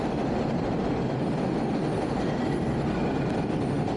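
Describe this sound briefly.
MBTA subway train running into an underground station, its wheels rumbling on the rails.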